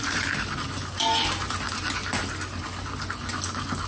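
Eggs frying faintly in a pan, with a metal utensil scraping against the pan once about half a second in and tapping it once about two seconds in.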